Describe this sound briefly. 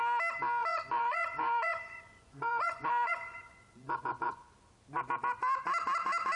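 Hand-blown Canada goose call sounding a string of imitation honks and clucks, each note breaking in pitch.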